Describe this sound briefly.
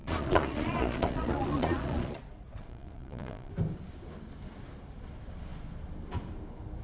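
Market-stall sounds: a low background with a few scattered knocks and clatters.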